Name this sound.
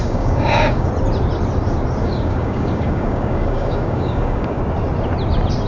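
birds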